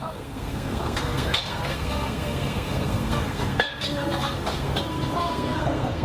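Busy restaurant ambience: background voices over a steady low rumble, with one sharp click about four seconds in.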